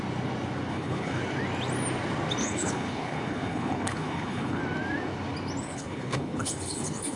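Baby macaque giving short, very high-pitched squeaks, scattered at first and then in a quick cluster near the end. Between them come two fainter rising whistles over a steady background hiss.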